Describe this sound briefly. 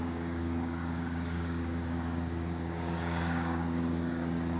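Single-engine propeller floatplane at takeoff power.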